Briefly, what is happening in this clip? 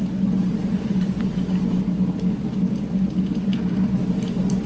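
Steady low droning hum of an added background ambience track, with an occasional faint click.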